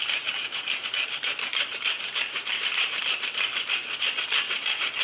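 Wooden pepper mill grinding black peppercorns: a fast, continuous run of dry crackling clicks from the grinder.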